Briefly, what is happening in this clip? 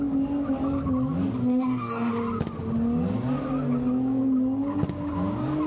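Car engine held at high revs while the car drifts in circles, its spinning rear tyres squealing on the pavement. The revs rise and fall, and the tyre squeal swells up several times.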